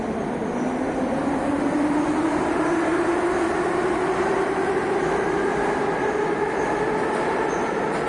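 Metro train pulling out of the station: the whine of its traction motors rises in pitch as it picks up speed, over a loud rumble of wheels on rail. The sound eases slightly near the end as the last car leaves.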